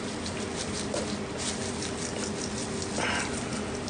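Panko breadcrumbs shaken from a canister, faintly pattering onto macaroni in a glass dish, with one sharp click about a second in and a soft swish near the end.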